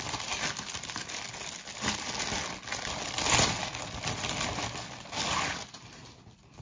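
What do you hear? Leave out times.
Clear plastic wrapping crinkling as it is pulled off a canvas tote bag.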